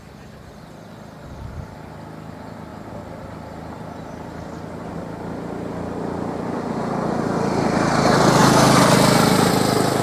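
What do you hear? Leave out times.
A road vehicle drives past, its engine and tyre noise swelling slowly to a peak and fading away. A moment later a car horn gives two quick toots.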